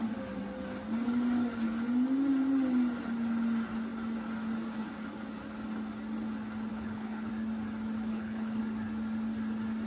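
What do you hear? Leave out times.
Vita-Mix Super Total Nutrition Center blender running loud, blending a smoothie of vegetables, frozen fruit and ice cubes.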